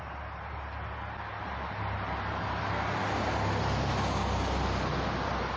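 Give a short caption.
A car passing by.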